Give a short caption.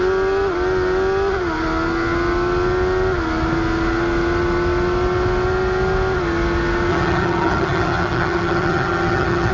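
Inline-four sportbike engine cruising at a steady 60 mph roll.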